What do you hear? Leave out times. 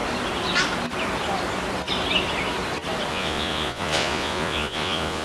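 Wetland ambience.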